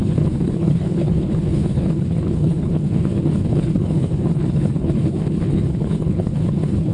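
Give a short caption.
Boeing 777-200ER landing rollout heard from the cabin.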